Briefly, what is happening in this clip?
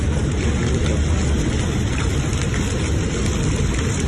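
Steady splashing and pattering of water from a fountain spout falling into a koi pond, with a few faint clicks.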